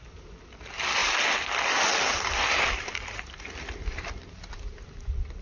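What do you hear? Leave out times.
Footsteps of a person walking outdoors.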